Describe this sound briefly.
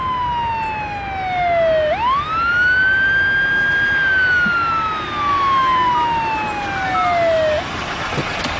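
Police car siren wailing in one slow cycle.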